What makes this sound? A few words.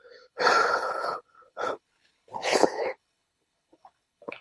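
eating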